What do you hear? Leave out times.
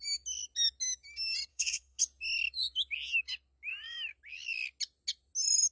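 Male Oriental magpie-robin singing without pause: a fast, ever-changing run of clear whistles, slurred up-and-down notes and quick chattering phrases.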